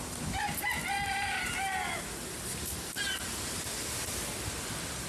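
A rooster crowing once, about a second and a half long, with a falling end, followed about a second later by a brief, higher call. A steady, watery hiss runs underneath.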